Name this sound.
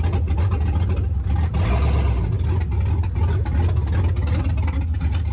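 truck engine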